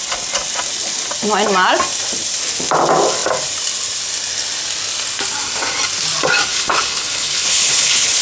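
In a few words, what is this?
frying pan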